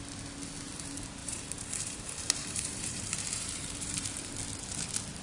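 Fingertips pressing into the crusted, bubbly top layer of clear sugar-syrup slime, giving a fine crackling of many small clicks. The crackling thickens about one and a half seconds in and stops near the end.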